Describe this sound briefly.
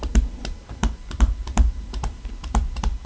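Stylus tapping and scratching on a tablet screen during handwriting.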